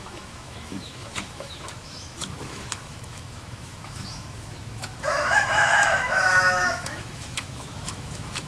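A rooster crows once, a loud call about two seconds long beginning some four and a half seconds in.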